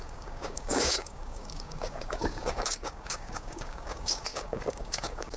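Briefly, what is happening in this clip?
A person slurping and chewing noodles close to the microphone.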